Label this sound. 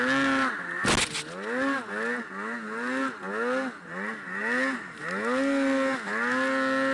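snowmobile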